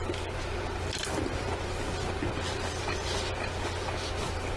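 Close-miked chewing of a mouthful of fried tofu with the mouth closed: faint wet mouth clicks and soft crunches, with a sharper click about a second in and another near the end, over a low steady hum.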